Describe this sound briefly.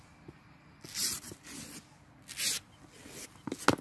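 Cricket bat striking the ball.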